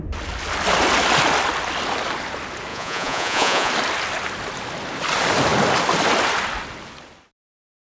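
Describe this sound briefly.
Sea waves washing.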